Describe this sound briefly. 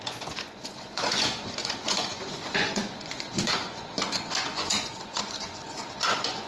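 Irregular plastic clicks and knocks as a plastic circuit-breaker box is handled and pressed down onto a board while wires are pushed through it, about a dozen sharp taps spread unevenly.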